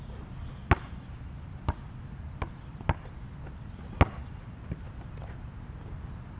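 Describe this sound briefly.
Basketball bouncing on an asphalt court.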